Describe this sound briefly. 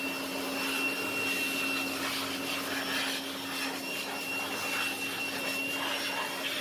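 A car-wash cleaning machine runs steadily with a high whine over a low hum.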